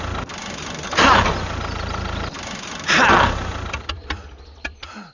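Small electric motor of a homemade toy tractor running under load as it drives through sand, with three louder surges about two seconds apart; the sound fades away about three and a half seconds in.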